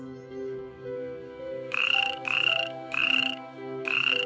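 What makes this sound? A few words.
frog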